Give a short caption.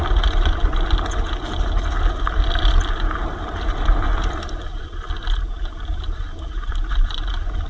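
E-mountain bike ridden fast down a rough trail: wind buffeting the microphone as a steady low rumble, with tyre noise and scattered clatters and knocks from the bike over the ground.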